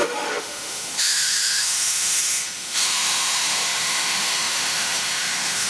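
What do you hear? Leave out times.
Santa Fe No. 3415, a Pacific-type steam locomotive, hissing steadily as it moves along the track.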